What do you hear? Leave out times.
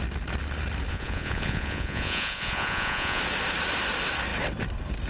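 Freefall wind rushing over an action camera's microphone: loud and steady, buffeting.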